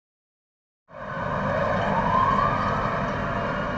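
After a second of silence, an emergency-vehicle siren wails, its pitch rising, over a low steady hum.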